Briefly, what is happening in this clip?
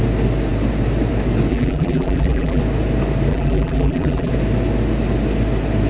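Steady drone of running shipboard machinery: a constant low rumble with a single steady hum above it, unchanging throughout.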